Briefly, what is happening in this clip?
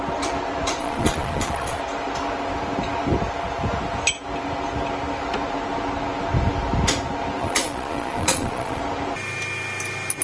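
Engine lathe running, a steady hum of several tones over a low rumble with scattered clicks and knocks.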